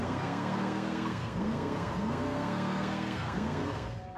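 Car doing a burnout: the engine revs up and down again and again while the rear tyres spin and squeal on the pavement. The revving and tyre noise drop away about four seconds in.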